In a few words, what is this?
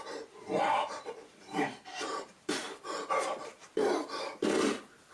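person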